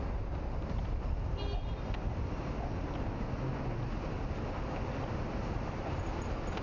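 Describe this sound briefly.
City street ambience: steady traffic noise with a low rumble, heard from the sidewalk.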